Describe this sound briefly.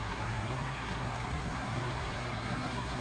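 Diesel engine of a Tatra dump truck running steadily.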